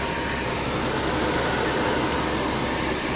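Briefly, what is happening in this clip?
Road-sweeper truck running.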